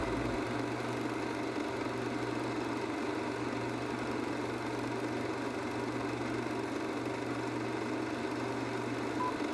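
Film projector running: a steady mechanical whir and flutter with a low hum underneath, and a short high beep near the end.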